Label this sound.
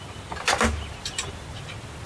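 rifle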